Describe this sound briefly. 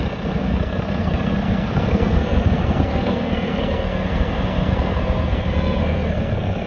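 JCB 2CX backhoe loader's diesel engine running while the loader arm is raised and the side-tipping bucket is worked hydraulically.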